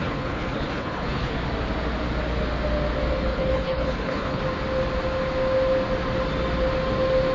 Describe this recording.
Station Message Broadcast, At the station platform